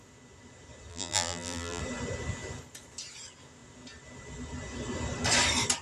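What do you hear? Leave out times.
A utensil scraping and clinking against a skillet as hamburger patties are moved around and coated in brown gravy. There are a few short scrapes.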